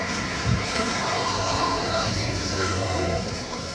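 A vehicle horn sounding a steady two-note honk of about a second, then a shorter second honk, over a low running engine and street noise with voices.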